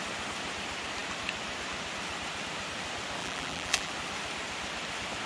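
Steady rushing noise with a single sharp click about three and a half seconds in.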